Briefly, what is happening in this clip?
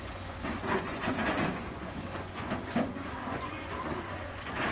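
Komatsu PC200 excavator's diesel engine running steadily under load as its steel bucket pushes and pries at quarry boulders, with irregular knocks and clatters of rock breaking loose and tumbling down the pile.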